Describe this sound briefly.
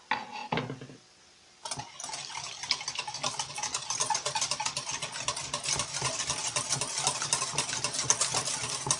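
Wire whisk beating an egg into melted butter and sugar in a stainless steel bowl: a fast, steady clatter of the wires against the metal.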